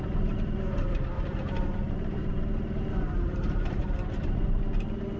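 Yanmar B1U mini excavator's diesel engine running steadily while it is worked, its note rising and falling slightly as the hydraulics take load, with occasional light clicks and clanks from the machine.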